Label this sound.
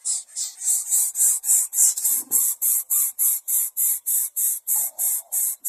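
bird chicks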